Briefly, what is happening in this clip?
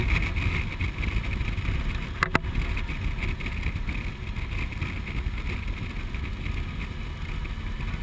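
Suzuki V-Strom motorcycle cruising at road speed, its V-twin engine running steadily under a heavy rush of wind and road noise on the bike-mounted camera.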